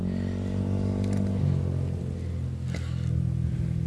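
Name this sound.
vehicle engine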